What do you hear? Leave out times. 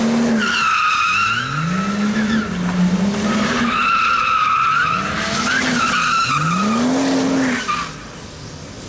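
Car drifting: the engine revs up again and again while the tyres squeal in two long, wavering screeches.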